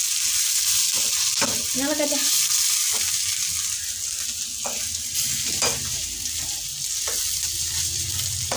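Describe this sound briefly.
Garlic, green chillies and ground spices frying in oil in a pan, a steady sizzle, with a spoon stirring and scraping against the pan in scattered clicks.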